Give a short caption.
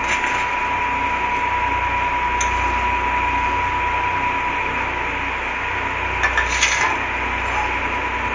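Tamarind fish curry simmering in an aluminium kadai on a gas stove, a steady hiss with a few light clinks.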